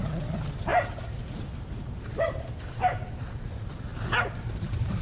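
A dog barking: four short, sharp barks spread over a few seconds, over a steady low rumble.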